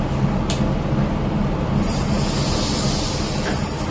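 Steady low drone of the ferry's MWM diesel engine, heard from the wheelhouse. About halfway through, a loud high hiss starts and keeps going.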